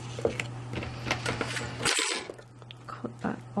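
Double-sided adhesive tape being handled on card stock: small clicks and taps, with one sharp, louder rasp about two seconds in as tape is pulled off the roll.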